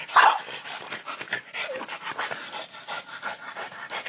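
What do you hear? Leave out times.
French bulldog panting hard and giving short growls while it worries its leash, with many small clicks and scuffs throughout.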